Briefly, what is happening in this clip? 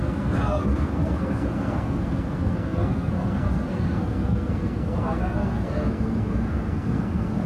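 Cabin of an airport automated people mover tram running along its elevated guideway.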